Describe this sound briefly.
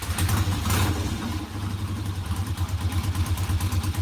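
1967 Triumph motorcycle engine being kick-started: a few clunks from the kick-start.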